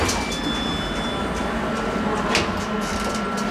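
Star Lift machine-room-less traction lift heard from inside its car: a steady low hum with scattered clicks and knocks. A thin high tone is held through most of it, and a brighter one sounds briefly early on.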